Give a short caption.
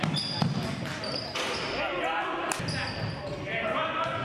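Basketball game on a hardwood gym court: the ball bouncing and players' shouts and calls, echoing in the large hall.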